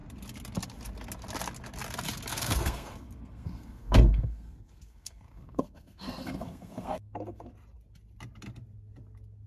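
Someone getting into a car: rustling and shuffling, then the car door shuts with a heavy thud about four seconds in. A few small clicks and knocks follow, and a low steady hum sets in about seven seconds in.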